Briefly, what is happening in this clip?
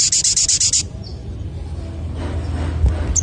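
Male sunbird (sogok ontong) singing in rapid high trills.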